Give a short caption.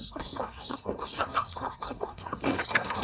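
Many chicks peeping continuously, a dense stream of high, quick downward-sliding cheeps, with hens clucking underneath.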